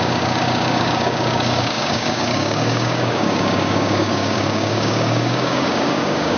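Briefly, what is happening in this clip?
Jeep 2.5-litre four-cylinder engine idling with its crankcase ventilation hose pulled off the valve-cover fitting, running on a raw vacuum leak: a rough, fast idle from an engine running lean.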